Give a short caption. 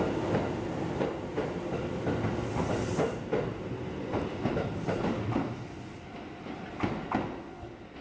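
Kotoden electric train pulling away from the platform.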